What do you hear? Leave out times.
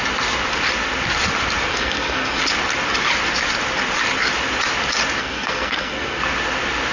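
Cardboard earphone holder and its plastic wrapping being handled and pulled apart.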